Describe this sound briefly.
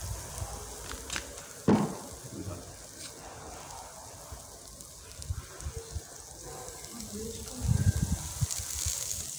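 Skewers of meat and vegetables sizzling on a grill.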